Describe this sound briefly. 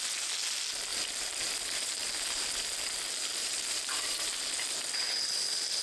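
Gopchang (intestines) sizzling and spitting in a lot of rendered fat on a cast-iron griddle over a gas camping stove, a loud steady hiss.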